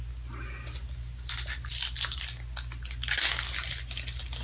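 Plastic wrapper of a baseball card pack crinkling and tearing as the pack is opened, in scattered crackles from about one and a half seconds in, loudest a little past the middle.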